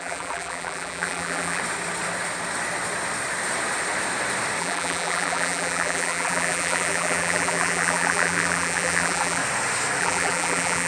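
Tractor-driven NVT multicrop thresher running under load: a steady, dense mechanical rumble and rush of crop going through the machine, with a low engine hum beneath, growing a little louder over the first couple of seconds.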